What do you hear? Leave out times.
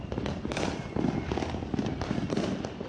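Aerial fireworks going off all around.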